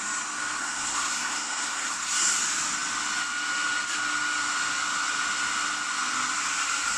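Mini 3D-printed RC hovercraft's small brushless quadcopter motors (Mamba 1105, 5500 kV) spinning their propellers: a steady motor whine with a rush of air, briefly louder about two seconds in.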